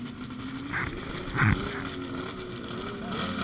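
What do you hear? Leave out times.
Distant snowmobile engines idling and blipping in a steady, wavering drone.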